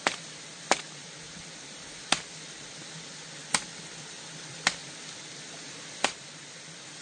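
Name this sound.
clicks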